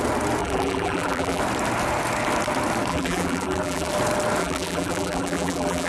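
Steady low outdoor background hiss with a faint steady tone running through it, and two faint ticks about two and a half seconds in.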